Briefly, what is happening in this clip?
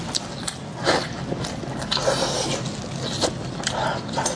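Gloved hands tearing meat from a sauce-soaked braised sheep's head and wrapping it in lettuce: plastic gloves crinkling, wet sauce squelching and lettuce leaves rustling.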